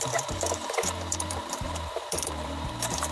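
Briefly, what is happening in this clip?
Scattered small clicks and light metallic rattles of a hand tool and bolts being handled while a gaming chair is assembled.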